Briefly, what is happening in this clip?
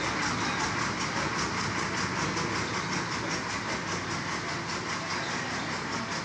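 Diesel engine of a JCB backhoe loader running steadily with an even, rapid pulse as the machine wades through floodwater.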